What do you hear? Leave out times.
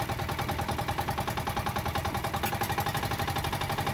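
Outrigger boat's inboard engine running steadily at trolling speed, with a fast, even putter.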